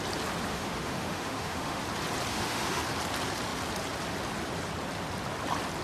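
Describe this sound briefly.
Shallow, fast-flowing stream rushing over a gravel bed: a steady, even wash of running water.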